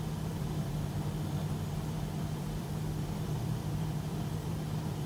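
Steady low hum over a faint background hiss, with no change.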